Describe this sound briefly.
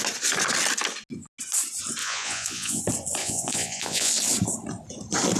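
Rubbing, rustling and knocking of a phone being handled and moved around, with many sharp clicks.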